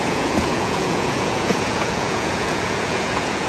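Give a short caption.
Steady rushing of a fast river running over shallow rocky rapids below.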